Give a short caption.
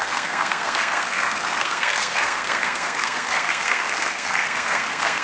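A concert hall audience applauding steadily and at length.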